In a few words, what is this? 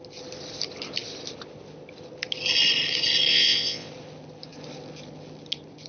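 rattle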